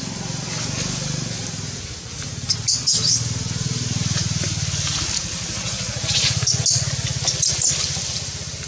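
A motor running, a steady low drone with an even pulse, and a few short high-pitched squeaks about two and a half, six and a half and seven and a half seconds in.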